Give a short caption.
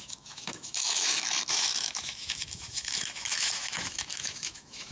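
Paper and plastic phone packaging crinkling and tearing in irregular bursts, handled and pecked at as the box is unpacked.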